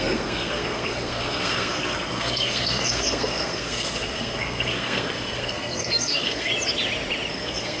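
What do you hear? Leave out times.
Several wild birds calling at dawn.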